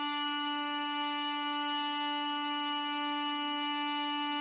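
Indian Railways electric locomotive's horn sounding one long, steady, loud blast, the signal that the train is ready to depart.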